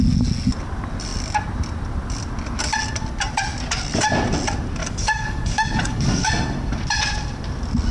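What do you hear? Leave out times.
Trials bicycle being hopped and balanced on walls and rocks: a run of sharp knocks and clicks from the tyres and frame landing, with short squeaks between them.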